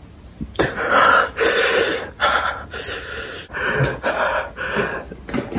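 A young man breathing hard in panic: a quick run of about eight to ten loud, ragged gasps, starting about a second in.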